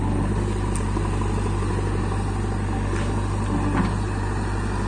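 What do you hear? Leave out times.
JCB backhoe loader's diesel engine running steadily while the backhoe arm digs and drags soil, with a few brief knocks.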